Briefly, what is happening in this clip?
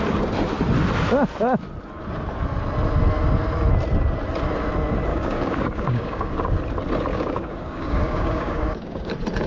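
Riding noise from a Fatboy Scrambler electric motorbike on a trail: wind buffeting the microphone and tyre rumble, with a faint steady whine and occasional bumps.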